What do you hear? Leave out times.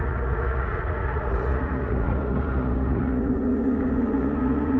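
Nanrobot LS7+ electric scooter's hub motors whining under way.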